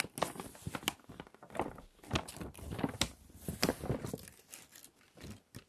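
Loose glossy magazine pages being handled and turned over, the paper crinkling and rustling in a string of irregular crackles that thin out near the end.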